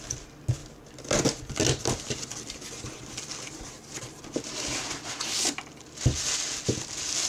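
A small cardboard shipping box being handled and opened, with a few sharp knocks of cardboard early on and one more later, then a steady crinkling rustle of plastic packing being pulled out of the box over the last few seconds.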